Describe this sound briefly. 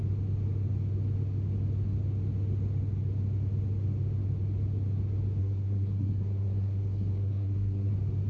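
Cabin drone of an ATR72-600's PW127 turboprop and six-blade propeller at climb power, heard from a seat beside the propeller: a loud, steady, deep hum that does not change.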